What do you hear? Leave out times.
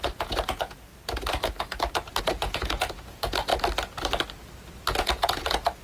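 Typing on a ROYCHE Disney Mickey Mouse retro membrane keyboard with round typewriter-style keycaps.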